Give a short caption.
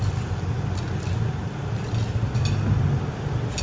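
Small glass pebbles clinking and scraping in clear dishes as hands and bare feet press and shift on them, in scattered, irregular clicks over a low steady rumble.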